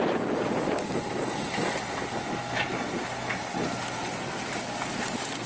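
Heavy diesel machinery running steadily, with wind buffeting the microphone and a few short knocks.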